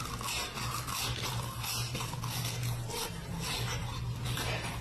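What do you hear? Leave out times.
Close-miked chewing and crunching of crisp round sandwich biscuits with a dark filling: a run of irregular crisp crackles, over a steady low hum.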